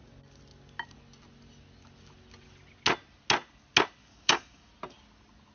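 A knife chopping through lemongrass stalks on a thick wooden chopping board: four sharp chops about two a second, then two lighter ones.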